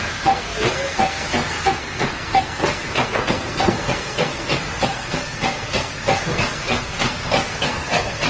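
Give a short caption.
Hunslet Austerity 0-6-0 saddle tank steam locomotive pulling away.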